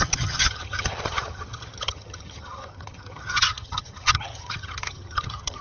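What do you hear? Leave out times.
Climbing gear being handled: a metal carabiner clicking and scraping against a webbing sling, with rustling of branches and gear and low handling rumbles.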